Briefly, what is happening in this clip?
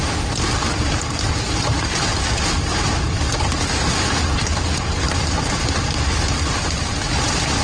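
Torrential rain pelting a moving car's windshield and body, heard from inside the car: a steady rush of rain, tyre spray and wind, with many sharp drop impacts.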